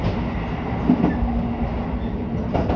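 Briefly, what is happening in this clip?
Running noise heard inside a KiHa E130-series diesel railcar (KiHa E132) whose own engine is dead from a failure, so no engine note comes from this car. Only the steady rumble of wheels on rail is heard, with repeated clacks as the wheels cross rail joints.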